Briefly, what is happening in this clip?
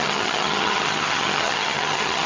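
iRobot Roomba robot vacuum running on a hardwood floor: a steady whirring hiss of its suction motor and spinning brushes, with a faint high whine.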